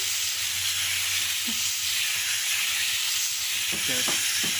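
Steady hiss of a pressure washer's water jet spraying, over a constant low hum.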